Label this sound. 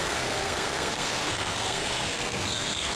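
birds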